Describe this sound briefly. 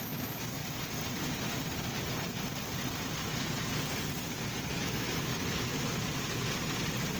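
Combine harvester running steadily while cutting standing wheat: engine, reel and threshing machinery in one loud, unbroken noise, heard from the driver's seat.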